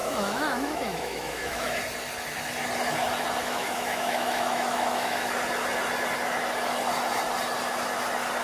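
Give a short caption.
Handheld hair dryer blowing steadily on a dog's coat, a constant rushing airflow with a steady motor hum.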